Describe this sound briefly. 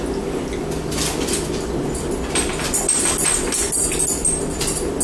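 Metal forks clicking and scraping against dinner plates during a meal.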